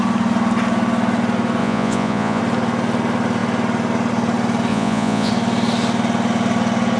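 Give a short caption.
Portable generator engine running steadily with an even, low hum.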